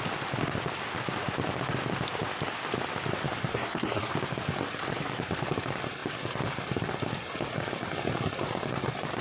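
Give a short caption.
Steady rain falling, a dense run of small drop hits over an even hiss.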